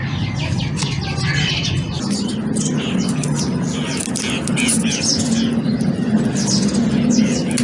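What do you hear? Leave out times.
Small birds chirping again and again over a steady low hum.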